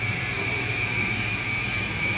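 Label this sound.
water tap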